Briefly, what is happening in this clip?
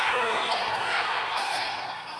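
Basketball game sounds in a large gym: a ball dribbled on a hardwood floor, with players and spectators shouting at intervals, all echoing in the hall.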